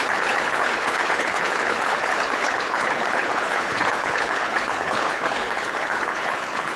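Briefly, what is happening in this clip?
Audience applauding.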